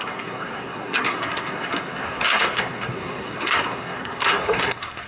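Dive flag flapping on a sailboat's mast in the wind: a steady hiss of wind, with five or six sharp snaps of the cloth at irregular intervals of about a second.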